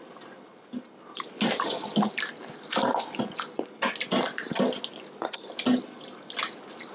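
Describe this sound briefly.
Wooden spoon stirring cooked penne through thick tomato sauce in a stainless steel pressure-cooker pot.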